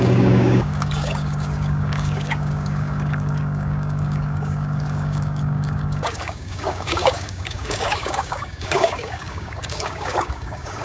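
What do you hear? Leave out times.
A steady low hum with several even tones runs under knife cuts and scrapes on a plastic cutting board as fish are cleaned.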